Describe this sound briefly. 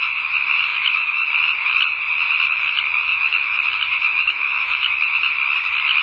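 Steady night-time chorus of many calling animals, a dense high pulsing sound that runs on without pause.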